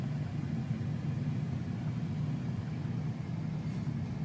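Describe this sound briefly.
Steady low rumble of kitchen noise at a gas stove while noodles cook.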